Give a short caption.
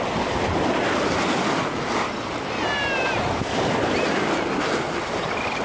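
Open-sea waves washing and splashing in uneven surges, with wind noise on the microphone.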